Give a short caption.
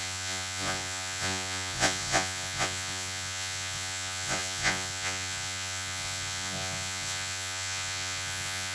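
Diced bacon and onion sizzling steadily in a nonstick wok as they brown, stirred with a plastic spatula.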